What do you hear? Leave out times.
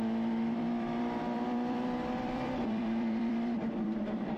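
Peugeot 106 rally car's four-cylinder engine heard from inside the cockpit at full stage pace.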